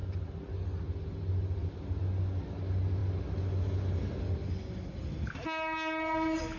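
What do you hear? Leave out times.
Diesel railcar train approaching, its engine a low steady rumble that grows as it nears.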